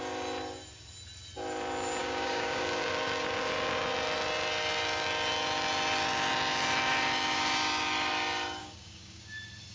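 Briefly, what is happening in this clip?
Union Pacific GE ES44AC diesel locomotive's air horn sounding for a grade crossing.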